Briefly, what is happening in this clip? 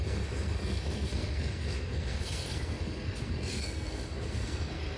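Freight cars of a long CN manifest train rolling past, with a steady rumble and the clickety-clack of wheels over the rail.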